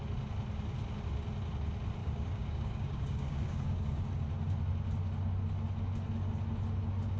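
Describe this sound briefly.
Route bus engine running with a steady low hum, heard from inside the passenger cabin.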